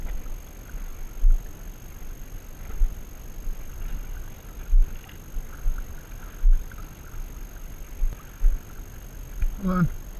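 Water sloshing and swirling around the legs of someone wading through knee-deep water, with irregular low thumps every second or two. A short, falling voice sound comes near the end.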